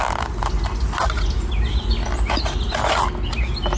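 A knife slicing through limes on a steel plate, in short rasping strokes with a sharp click about a second in. Birds chirp faintly in the background.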